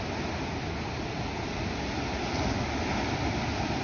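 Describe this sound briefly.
Wind buffeting the microphone over a steady low rumble.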